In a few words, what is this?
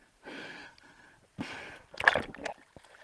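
water splashing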